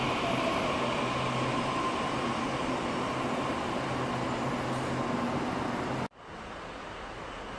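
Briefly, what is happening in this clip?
Taiwan Railways EMU800 electric commuter train moving along the station platform.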